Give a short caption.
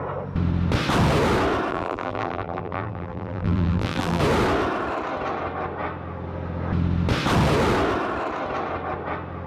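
BM-30 Smerch 300 mm multiple rocket launchers firing rockets one after another.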